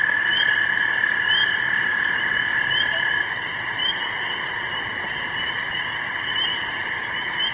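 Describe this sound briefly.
Chorus of frogs calling in a swamp at night.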